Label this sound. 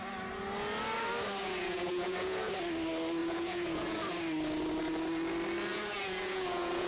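motorcycle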